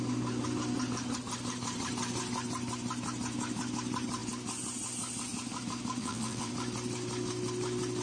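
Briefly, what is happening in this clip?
Automatic five-lane N-fold hand towel paper machine running: a steady mechanical hum with a fast, even rhythmic ticking from its rolls.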